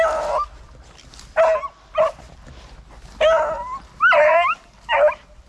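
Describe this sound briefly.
Beagles baying on a rabbit's scent.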